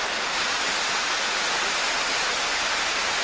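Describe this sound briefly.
Steady rush of white water pouring down a stepped weir cascade, an even, unbroken noise.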